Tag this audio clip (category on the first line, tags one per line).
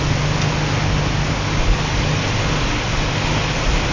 Soundscapes > Urban
noise
city
traffic
ambience
hum
wet